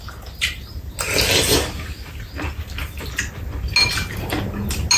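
Metal spoons and chopsticks clinking against ceramic bowls during a meal, with two sharp ringing clinks in the second half. A brief noisy sound of eating comes about a second in.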